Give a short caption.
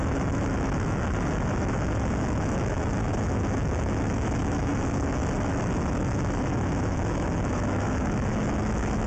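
Snowmobile running along a trail: a loud, steady rush of engine and track noise, with the engine note drifting slowly up and down.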